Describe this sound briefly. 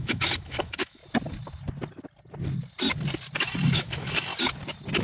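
Irregular knocks and clatter of plywood pieces being handled and fitted together on a concrete floor, with short scrapes of wood on wood.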